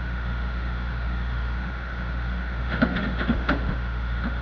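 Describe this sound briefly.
Farm machinery running steadily, a John Deere wheel loader working over a Jay-Lor TMR mixer wagon, heard as a low hum with a faint high whine.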